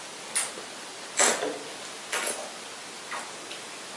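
A few short, quiet sipping and slurping sounds as red wine is tasted from a glass, the loudest about one and a half seconds in, with light handling of the glass and a paper cup.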